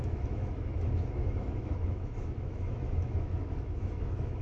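Cabin noise of an MTR Island Line M-Train running through a tunnel, heard inside the carriage: a steady, loud low rumble.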